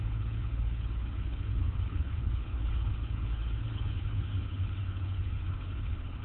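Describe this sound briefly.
City street traffic.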